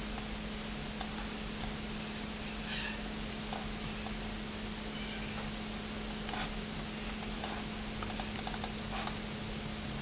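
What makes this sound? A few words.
computer mouse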